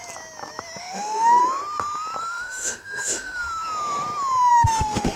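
A siren wailing slowly, its pitch gliding down, rising to a peak about three seconds in, then falling again. A few low thumps come near the end.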